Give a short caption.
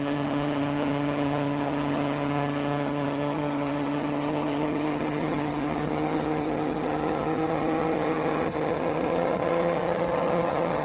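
Car engines at a steady low-speed roll, including the BMW M6's V10 with aftermarket exhaust running alongside. The main engine note holds one pitch and climbs slowly and evenly as the cars gather speed.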